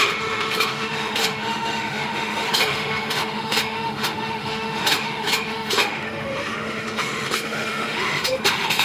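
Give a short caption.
Truck-mounted borewell drilling rig running, its engine a steady low hum throughout.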